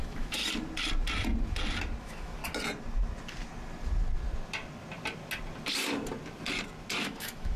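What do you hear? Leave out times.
Scattered clicks, clanks and rattles of hands and tools working on a microwave oven's sheet-metal casing, wiring and parts, with a low rumble at times.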